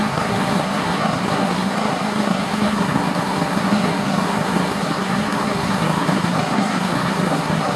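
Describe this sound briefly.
Propane-fuelled lawn mower engine starting without re-adjustment of its fuel settings.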